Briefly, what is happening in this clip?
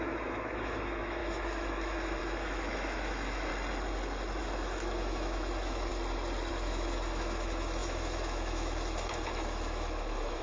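Diesel bus under way on a highway, heard from inside the cab.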